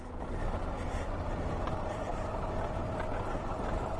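2012 Suzuki V-Strom DL650's 645 cc V-twin engine running steadily at low trail speed.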